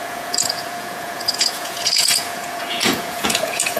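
Small clicks and light rattles of diecast toy cars being turned over and handled in the fingers. A sharper click comes about two and a half seconds in.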